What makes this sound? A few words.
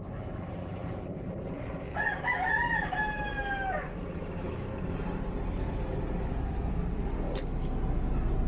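rooster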